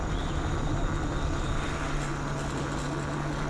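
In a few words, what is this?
vehicle engine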